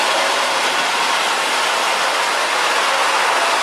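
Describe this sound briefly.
Prewar standard gauge tinplate toy train running around the layout, a steady rolling and motor noise from its wheels on the three-rail track.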